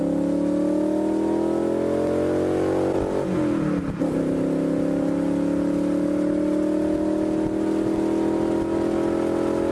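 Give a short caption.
High-performance car engines at wide-open throttle, accelerating hard through the gears: the engine note climbs steadily and drops back at each upshift, several times, ending in one long climb in pitch.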